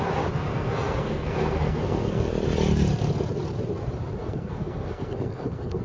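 Engine and road noise of a car heard from inside its cabin while driving. The noise is steady, swelling briefly about two and a half seconds in.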